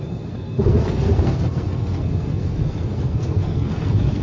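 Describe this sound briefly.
Steady roar of a Boeing 787-9 airliner's cabin on final approach, heard from inside the cabin.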